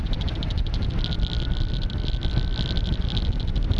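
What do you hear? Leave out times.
Riding noise from a camera suction-mounted on a maxi-scooter at road speed: a steady rumble of wind and engine, muffled by tape over the microphone, with a constant fast clicking crackle that the tape causes. A faint whine rises and falls under it.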